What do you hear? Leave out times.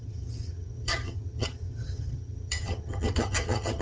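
Hand rasp filing the protruding wooden end of a new axe handle and its wedge flush with the top of the axe head's eye, in bouts of quick back-and-forth strokes with short pauses between.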